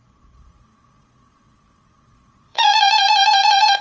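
RadioShack NOAA weather alert radio sounding its alert tone when its button is pressed: a loud, buzzy, steady-pitched beep with a fast flutter, starting near the end and lasting about a second. A faint steady high tone is heard before it.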